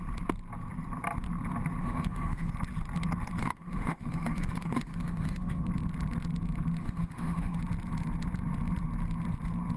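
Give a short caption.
Continuous rumble of wind and tyre vibration picked up by an action camera on a bicycle riding fast along a bumpy dirt trail, with a few sharp knocks from bumps.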